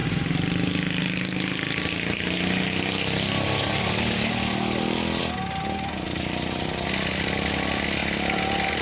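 A vehicle engine running steadily, with people's voices in the background.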